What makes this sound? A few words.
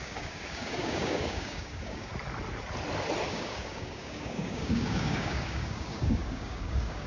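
waves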